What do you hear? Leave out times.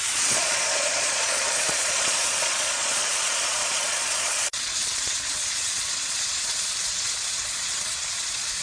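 Raw bacon strips sizzling as they are laid into a hot nonstick frying pan.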